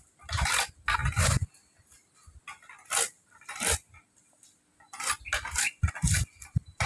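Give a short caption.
Knife scraping the rind off sugarcane stalks in a run of short, irregular strokes.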